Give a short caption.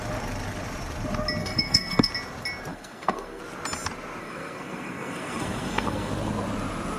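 Wind on the microphone while cycling.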